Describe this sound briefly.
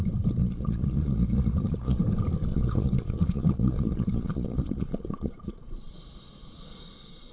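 Scuba diver breathing through a regulator underwater. Short hissing inhales alternate with long, low bubbling rumbles of exhaled air, about four breaths in all.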